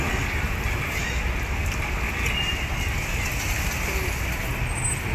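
Ferry-harbour ambience: a steady low rumble with an even hiss of water over it.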